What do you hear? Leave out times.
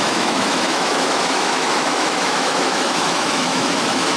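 Pressure-washer spray from a handheld wand blasting water into the fins of an air-conditioning condenser coil, a steady hissing rush.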